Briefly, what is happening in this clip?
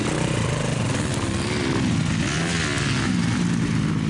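Kawasaki KX450 dirt bike's four-stroke single-cylinder engine being ridden on a dirt track, revving up and down over and over as the rider works the throttle.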